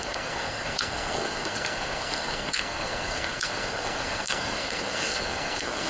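A person eating and chewing sugar-glazed potatoes from a spoon, with half a dozen sharp, crisp clicks spread through.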